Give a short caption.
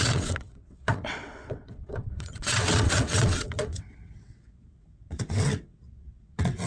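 RV aluminium screen door being handled and worked on: loose panels rattling and scraping in several short bursts.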